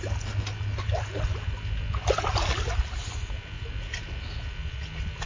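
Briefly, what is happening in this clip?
A hooked drum thrashing at the water's surface, splashing several times.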